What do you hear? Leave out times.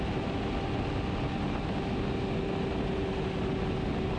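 Motorcycle cruising at steady highway speed: a constant engine note that holds its pitch, under heavy wind and road rush.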